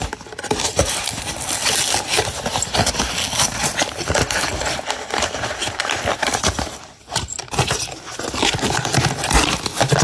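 Cardboard blind box and its wrapping being torn open and crinkled by hand, in an irregular run of rustles and sharp crackles with a brief pause about seven seconds in.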